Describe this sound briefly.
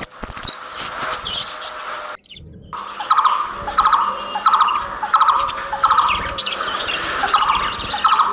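Caged budgerigars chirping and chattering, with abrupt changes in the sound where clips are joined. One stretch has a high, steady trill. Another has a run of evenly repeated chirps.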